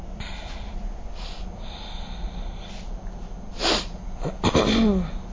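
A woman's sudden breath sounds: a sharp noisy breath about three and a half seconds in, then an explosive burst with a voice falling in pitch, like a sneeze or a heavy sigh. A low steady hum sits under it.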